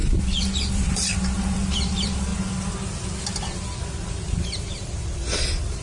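Steel ladle scooping fried egg yolk out of an iron kadai, with a few short scraping strokes against the pan, over a steady low hum. Faint bird chirps can be heard in the background.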